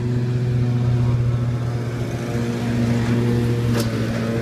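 An engine running steadily at one unchanging pitch, a continuous drone, with a single sharp knock about four seconds in.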